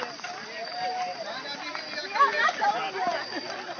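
Several runners talking among themselves as they run, with the scattered footfalls of the group on the trail.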